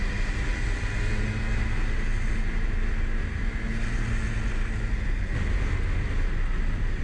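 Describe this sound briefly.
Small go-kart engine running as the kart is driven along a street, its pitch rising and falling several times as it speeds up and eases off, over a heavy steady low rumble.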